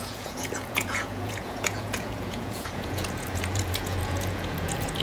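A Yorkshire terrier eating spaghetti off a plate: wet chewing and biting, with irregular sharp clicks from its mouth.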